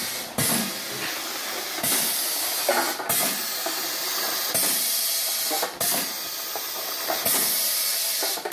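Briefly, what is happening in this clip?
Pneumatic piston paste filling machine cycling.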